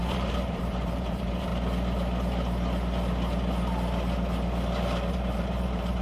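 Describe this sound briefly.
Drill-and-fill turf aerator running steadily: its engine and auger drills make a constant, unbroken low hum.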